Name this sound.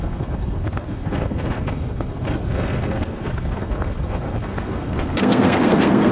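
wind noise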